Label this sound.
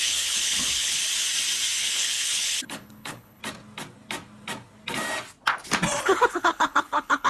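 rice cooker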